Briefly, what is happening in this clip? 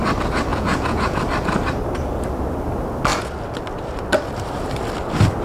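Hand saw cutting a dead pine pole into firewood lengths: a steady run of quick rasping strokes, a pause with a couple of sharp wooden knocks.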